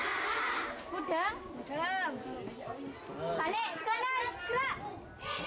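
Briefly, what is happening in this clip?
A crowd of children talking and calling out over one another, a loud, unbroken chatter of young voices.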